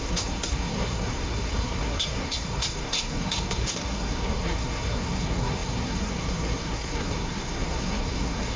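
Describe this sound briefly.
Steady drone of ship's machinery with a constant hum, over which come clusters of short, sharp metal clicks and taps from tools being worked on a bearing puller clamped to an electric motor's rotor shaft.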